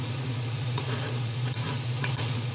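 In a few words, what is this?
computer clicks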